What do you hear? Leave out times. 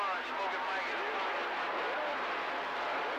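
CB radio receiver carrying a weak, garbled voice transmission under steady static hiss; the words cannot be made out.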